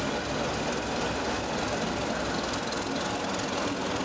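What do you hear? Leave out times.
Diesel engine of a ČD class 749 'Bardotka' locomotive running under power. It is a steady, heavy engine sound.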